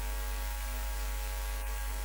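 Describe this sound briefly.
Steady low electrical mains hum with buzzing overtones.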